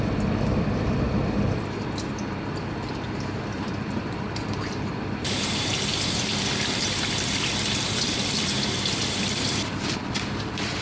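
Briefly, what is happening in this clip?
A knife filleting Pacific saury on a plastic cutting board: scattered light clicks and scrapes of the blade.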